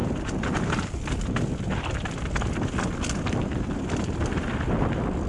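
Mountain bike descending a loose, rocky trail: tyres crunching over stones with frequent rattling knocks from the bike over the bumps, under a steady low rumble of wind on the microphone.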